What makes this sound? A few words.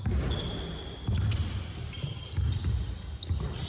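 basketball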